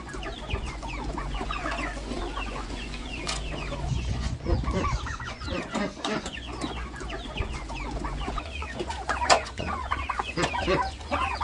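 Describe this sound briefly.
Chickens clucking, with leaves rustling and scattered knocks and rattles.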